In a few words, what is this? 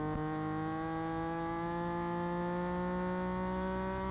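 car engine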